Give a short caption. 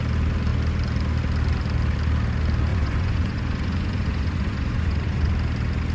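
Small vintage tractor engine idling steadily, holding an even note throughout.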